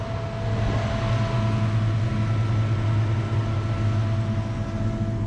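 Turbocharged Ford 302 small-block V8 idling steadily, close up in the engine bay, with a thin steady whine over the low engine note.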